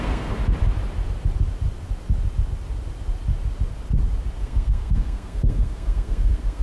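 Distant Saturn V rocket as it climbs away: the roar of its five F-1 first-stage engines dies down in the first half-second, leaving a low rumble full of irregular thumps and crackles.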